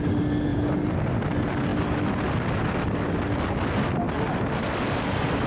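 Steady rush of wind and road noise from a vehicle moving at speed, with wind buffeting the microphone.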